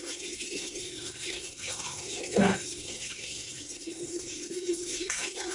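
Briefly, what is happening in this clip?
Steel spoon clinking and scraping softly against a steel plate and bowl as sauce is spooned over fried fish.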